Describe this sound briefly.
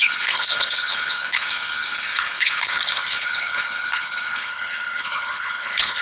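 Spring-loaded desoldering pump (solder sucker) being cocked and fired at the solder joints of a small circuit board, giving irregular sharp clicks and snaps with small scrapes between them.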